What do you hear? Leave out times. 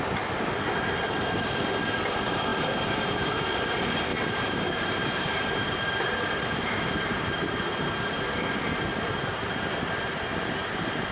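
E3 series Shinkansen train running slowly on the tracks as it pulls into the station, its wheels rumbling.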